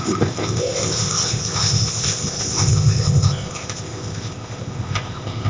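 Butter sizzling as a soft hiss under a pav on a hot tawa, fading out after about three and a half seconds as the heat is cut.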